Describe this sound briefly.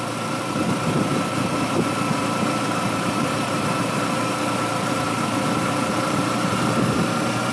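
Kawasaki Ninja 250R's parallel-twin engine running at a nearly steady pitch while riding.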